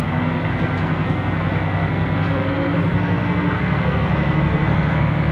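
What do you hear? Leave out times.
HOT7000-series diesel railcar accelerating away.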